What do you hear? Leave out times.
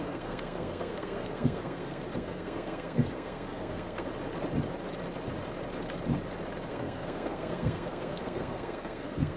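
Steady rain noise.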